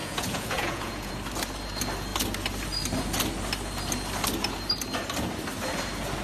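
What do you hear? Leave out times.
Yogurt-cup case-packing line running: conveyors and plastic cups rattle steadily, with many sharp clicks from the robot packer and the cups, over a low machine hum.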